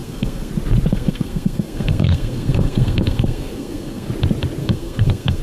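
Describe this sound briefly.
Mountain bike descending rough dirt singletrack at speed: a continuous low tyre rumble with frequent irregular knocks and clicks as the bike rattles over bumps.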